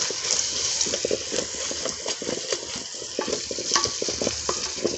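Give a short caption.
Wooden spoon stirring chopped vegetables frying in oil in a metal pot: irregular short scrapes and knocks of the spoon against the pot over a light sizzle.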